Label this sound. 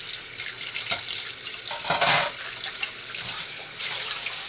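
water tap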